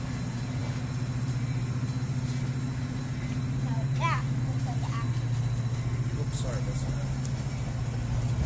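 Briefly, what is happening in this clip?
Trains moving through a station.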